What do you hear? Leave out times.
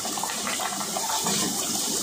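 Luchi (deep-fried wheat-flour bread) frying in hot oil in a pan, the oil sizzling and bubbling steadily around it as it puffs up.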